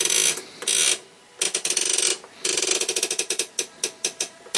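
Seiko DP666T flip alarm clock's alarm-setting knob being turned, ratcheting in several bursts of rapid clicks. Near the end the clock's alarm starts, a steady electric buzz.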